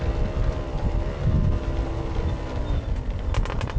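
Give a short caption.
A small motorcycle engine running steadily under way on a rough track, its pitch wavering a little, with heavy wind rumble on the microphone.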